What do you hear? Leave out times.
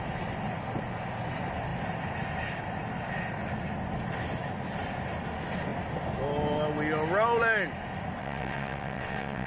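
Steady road and engine noise heard from inside a moving vehicle's cab.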